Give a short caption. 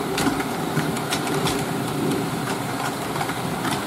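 Model railway coaches and car-transporter wagons rolling slowly along the track: a faint steady rolling noise with scattered light clicks from the wheels on the rails.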